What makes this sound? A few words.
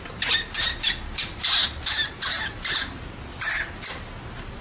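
hamster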